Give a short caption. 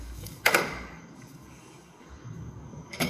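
Several sharp clicks and knocks of metal instruments being handled over a dissection tray.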